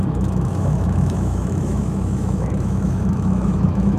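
Boat engine running steadily, a low hum with no break.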